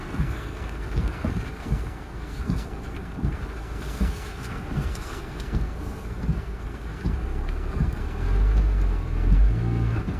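Car cabin while driving slowly in heavy rain: a steady low rumble of the car on the wet road with rain hitting the car, swelling louder around eight and a half to nine and a half seconds in. A few light clicks come near the end.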